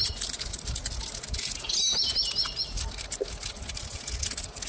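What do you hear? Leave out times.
Birds chirping in the background.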